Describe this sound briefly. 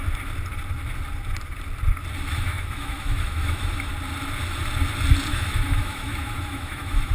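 Mountain bike descending a loose, rocky trail: tyres rolling over stones in a steady low rumble.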